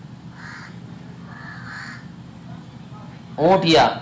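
A crow cawing faintly twice: a short caw about half a second in and a longer one around two seconds in. A man's voice speaks a word near the end.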